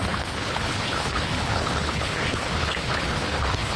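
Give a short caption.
Steady rain falling, with many separate raindrop ticks landing close by on lotus leaves.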